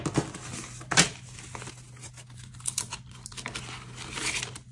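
Paper banknotes rustling and crinkling against the binder's plastic pocket as a stack of bills is pulled out and handled, with scattered small clicks. Two sharp taps stand out, one at the very start and one about a second in.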